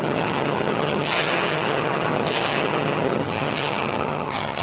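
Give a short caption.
Steel blooming mill at work as a hot ingot is driven through its rolls: a dense, noisy rumble with several sudden loud surges.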